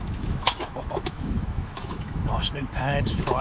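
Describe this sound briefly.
Metal camping cookware being handled and set down.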